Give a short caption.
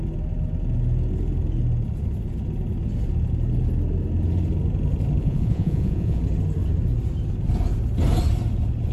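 City circulation bus driving, heard from inside the passenger cabin: a steady low engine and road rumble.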